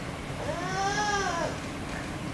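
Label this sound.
voice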